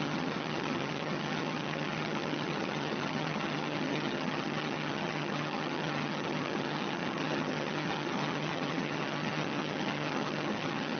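Rain hitting a glass window pane, a steady even hiss with no single drops standing out.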